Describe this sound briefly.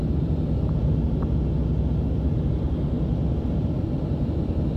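Steady road and engine noise heard inside a car's cabin while cruising on a highway, a continuous low rumble.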